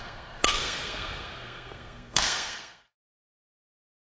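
Two sharp cracks of a badminton racket striking a shuttlecock, about a second and a half apart, each ringing on in the echo of a large hall. The sound cuts off suddenly about three seconds in.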